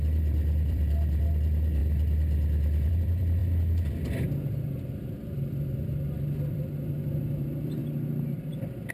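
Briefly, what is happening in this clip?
Race car's 355 crate small-block V8 running loud and steady.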